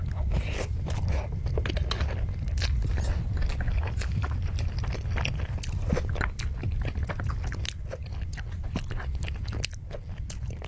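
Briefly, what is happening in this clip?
Close-miked chewing and crunching of food, with many small crunches and mouth clicks over a steady low hum.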